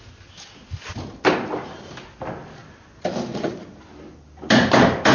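Scattered knocks and clunks of electrical rough-in work at a breaker panel, ending in three sharp, louder knocks in quick succession near the end.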